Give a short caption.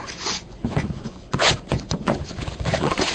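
Trading cards and their packaging being handled close to the mic.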